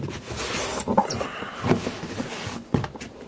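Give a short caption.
Cardboard handling: a boxed camcorder being slid and lifted out of a cardboard shipping carton, a run of scraping rustles with several sharp taps and knocks.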